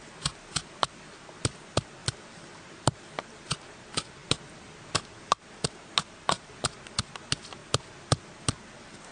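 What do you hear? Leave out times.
Steady background hiss.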